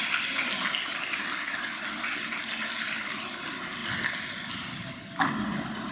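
Audience applauding, a steady crackle of many hands clapping that gets louder again about five and a half seconds in.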